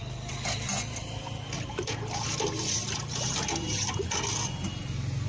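A steady low engine-like hum under a string of sharp clicks and short hissing noises.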